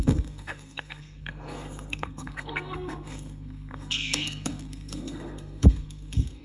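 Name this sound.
parrot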